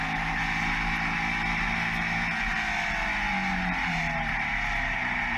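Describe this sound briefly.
Formula Vee racing car's air-cooled Volkswagen flat-four engine heard onboard at speed, its note held high along the straights.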